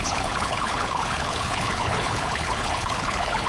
龍泉溪, Changhua City - Small streams
Small streams, Traffic sound
Zoom H2n MS+XY
Changhua City, Changhua County, Taiwan, 15 February